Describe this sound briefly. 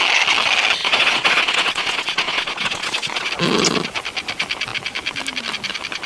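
Adélie penguins calling: a fast pulsing chatter that slowly fades.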